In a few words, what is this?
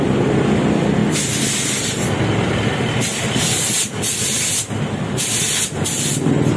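air hose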